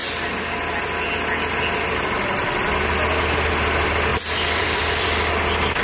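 City bus engine idling: a steady low hum, with a short click about four seconds in.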